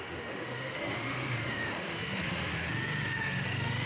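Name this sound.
motorcycle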